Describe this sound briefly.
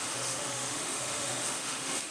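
Tire-cutting machine running as it turns a large foam-filled loader tire against its cutter.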